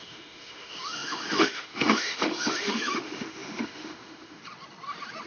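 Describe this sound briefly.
Traxxas Slash VXL RC truck's brushless electric motor and drivetrain whining in repeated spells, the pitch rising and falling with the throttle. Several sharp knocks break in.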